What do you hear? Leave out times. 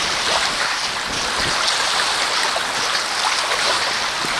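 Small waves lapping and washing over shallow water along a sandy shore, with wind buffeting the microphone.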